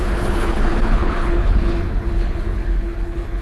Ruifang, New Taipei City - ancient tunnel
Ruifang District, New Taipei City, Taiwan